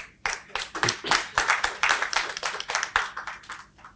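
A small audience applauding: dense hand-clapping that builds up about half a second in and thins out near the end.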